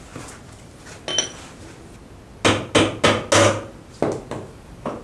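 Mallet blows on a metal bar held against a motorcycle's rear wheel axle to drive the axle out: four quick knocks about two and a half seconds in, the last the loudest. Lighter clicks follow, and a ringing metal clink of the tool comes once near the start and once near the end.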